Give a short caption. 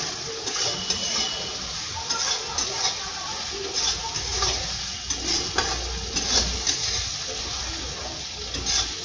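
Chopped onions frying in oil in a kadai, sizzling steadily, while a spatula stirs them with scattered clicks and scrapes against the pan.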